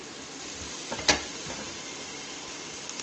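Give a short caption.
Beef curry gravy sizzling in an open aluminium pressure cooker, a steady hiss: the ghee has separated and the masala is frying in its own fat.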